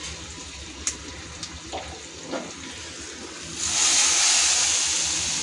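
Hot-oil tempering of small onions and curry leaves poured into a pot of sambar: a sudden loud sizzle about four seconds in that slowly fades. Before it, a few light clicks.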